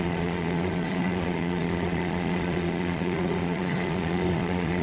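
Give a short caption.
Whirlpool top-load washing machine's drain pump running with a steady electric hum as the machine drains water during its recalibration cycle.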